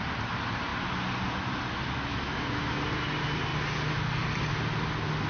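Steady low engine hum with a slightly drifting pitch under an even background hiss.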